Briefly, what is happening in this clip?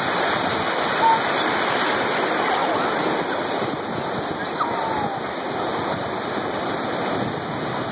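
Ocean surf: small waves breaking and washing through shallow water at the shoreline, a steady rushing hiss, with a few faint brief voices now and then.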